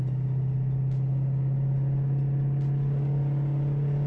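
Lexus 3UZ-FE V8 with a straight-piped exhaust, swapped into a Mercedes C230 coupe, heard from inside the cabin while the car drives along: a loud, steady low exhaust drone.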